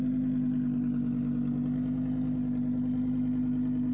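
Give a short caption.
Audi R8's V10 engine held at steady revs.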